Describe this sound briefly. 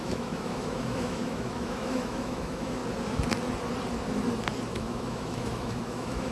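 Steady low buzzing hum of a honeybee swarm clustered on a tree and gathering at a nucleus hive box, with a few faint clicks. The bees at the box are calling the rest of the swarm in with their scent.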